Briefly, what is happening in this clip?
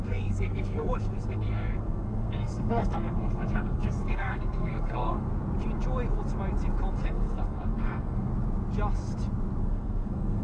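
A VW Golf R's turbocharged four-cylinder engine and road noise heard from inside the cabin while driving: a steady low drone.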